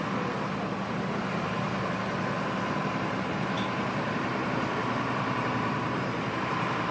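Fire engine running steadily at the scene, a constant low engine hum with a steady high whine over it.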